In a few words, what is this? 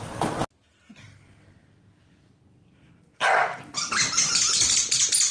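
dog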